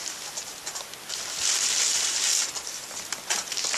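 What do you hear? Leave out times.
Clear plastic sheeting crinkling and rustling in irregular bursts, with sharp crackles, as a ferret pushes against it and moves around it.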